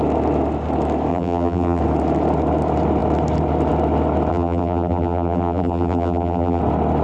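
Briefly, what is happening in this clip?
A vehicle's engine runs steadily under road and driving noise as it travels along the road.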